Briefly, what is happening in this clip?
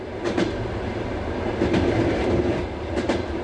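Passenger train running on the rails, heard from on board.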